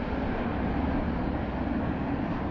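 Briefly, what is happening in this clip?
Turboprop aircraft engines running while taxiing on the ramp: a steady, loud drone.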